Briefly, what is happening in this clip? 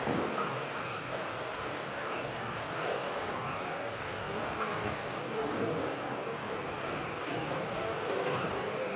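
Several electric 1:10 radio-controlled touring cars racing round a hall track, their motors giving high whines that rise and fall as they accelerate and brake.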